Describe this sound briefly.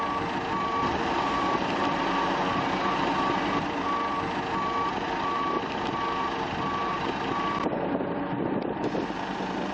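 Diesel engines of heavy crawler earthmoving machines, an excavator and a John Deere 750J bulldozer, running steadily.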